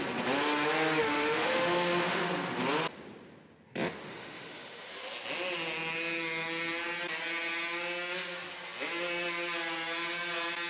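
Hot saw, a modified racing chainsaw with a two-stroke engine, running flat out, its pitch dipping as it pulls down through the log. The sound cuts off sharply about three seconds in, a short click follows, and a second run starts about two seconds later, dipping again under load before fading near the end.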